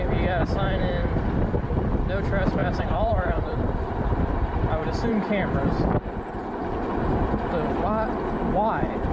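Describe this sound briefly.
Wind buffeting the microphone while riding an e-bike: a loud, steady rumble.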